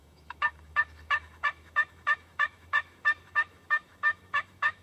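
Turkey yelping: a run of about fourteen loud, evenly spaced yelps, about three a second, starting about half a second in and stopping shortly before the end.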